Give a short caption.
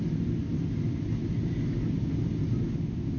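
Steady low rumble inside the cabin of a Boeing 777-300ER on descent, the mix of airflow and GE90 engine noise heard from a window seat.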